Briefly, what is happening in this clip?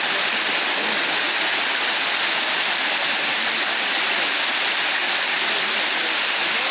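Fast-flowing river rushing and churning over shallow rapids, a steady rushing of water.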